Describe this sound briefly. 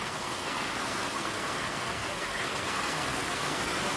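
Steady rushing roar of an approaching tropical rainstorm, rain and wind sweeping through the trees.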